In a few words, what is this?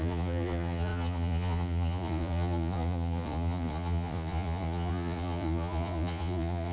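dragster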